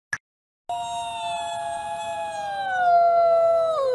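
A short click, then, about a second in, a wolf begins one long howl: a clear, pure call held steady at first, then sliding down in pitch and growing louder near the end.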